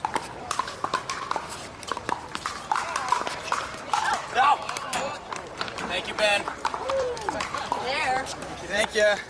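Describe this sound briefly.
Pickleball paddles striking a plastic pickleball during rallies: repeated sharp clicks at irregular intervals, with voices chattering in the background.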